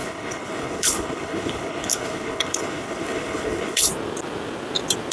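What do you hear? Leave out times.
Sharp plastic clicks and clacks of a hand-worked 3D-printed gripper, its jaws opening and closing and printed parts knocking on the printer's bed. About half a dozen separate clicks.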